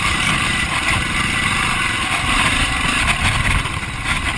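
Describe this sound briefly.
Off-road motorcycle engine running at varying throttle over a rough rocky trail, with clatter from the bike and a few sharper knocks.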